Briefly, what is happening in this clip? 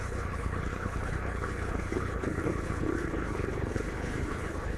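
Triumph Tiger 1200 adventure motorcycle's three-cylinder engine running steadily under way on a dirt trail.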